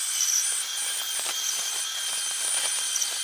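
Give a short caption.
Benchtop bandsaw cutting through a thick wooden block along a curved traced outline: a steady high-pitched whine and hiss from the running blade in the wood, with a few sharp ticks.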